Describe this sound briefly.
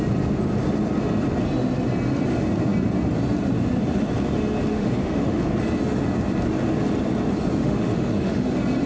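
Steady low rumble heard from inside a moving car on a snow-covered road: engine and tyre noise.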